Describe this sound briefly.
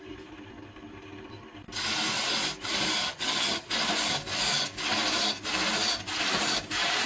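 Hand-held turning tool cutting into a coconut-wood blank spinning on a wood lathe: a loud scraping hiss of shavings being peeled off.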